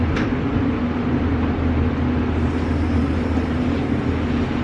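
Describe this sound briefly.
Steady low hum of indoor room noise.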